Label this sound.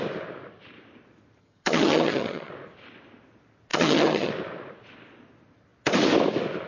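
rifle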